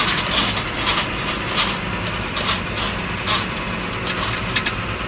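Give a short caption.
John Deere 7530 tractor's six-cylinder diesel engine running steadily under way, heard from inside the cab, with a few light clicks.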